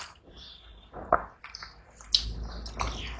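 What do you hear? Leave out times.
Close-up eating sounds of people eating rice and curry with their hands: irregular wet squishing and smacking as fingers mix and scoop the food, with chewing and sharp lip-smacking clicks.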